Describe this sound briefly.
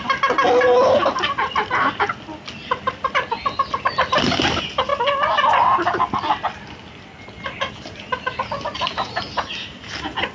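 Domestic hens clucking and calling while they feed.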